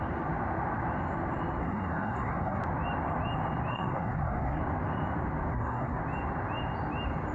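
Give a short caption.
Small birds chirping in several short clusters of quick notes, over a steady background hiss.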